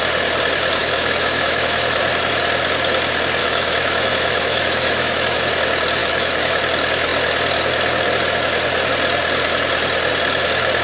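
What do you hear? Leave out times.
Ferguson TED20 tractor's four-cylinder engine running steadily, turning a screw-cone log splitter through its PTO shaft.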